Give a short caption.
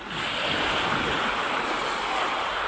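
A wave breaking and washing up the beach.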